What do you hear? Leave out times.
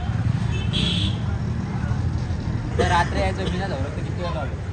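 Street ambience: a steady low traffic rumble.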